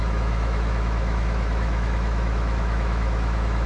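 Boat's outboard motor running steadily under way while towing a shrimp trawl, a loud low drone with the rush of churning water from the propeller wash.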